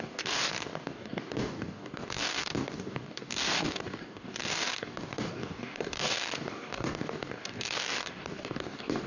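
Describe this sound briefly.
A 137-shot mixed-calibre firework cake (battery) firing.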